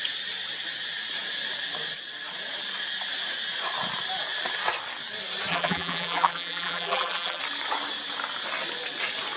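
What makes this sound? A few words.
insects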